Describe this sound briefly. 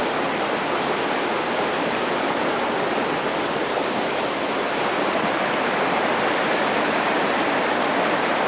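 Steady rush of flowing river water, an even noise that holds throughout.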